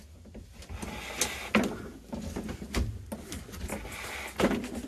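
Irregular dull knocks and thumps on boarded loft flooring as someone moves about, with a few louder knocks spread through.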